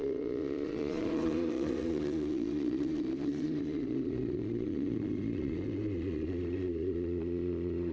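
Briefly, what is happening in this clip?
Sport motorcycle engine heard from on the bike, its pitch rising and falling with the throttle and gears.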